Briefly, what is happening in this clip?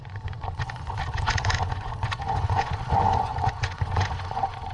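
Mountain bike riding over a rocky dirt singletrack, heard from a camera mounted on the bike or rider: a steady low rumble of wind and tyres with frequent rattles and clicks from the bike as it bounces over stones.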